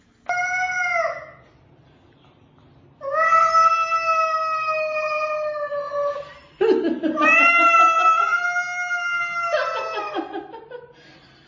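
Domestic cat yowling at another cat in a face-off: a short yowl, then two long, drawn-out yowls, the last turning rougher near the end.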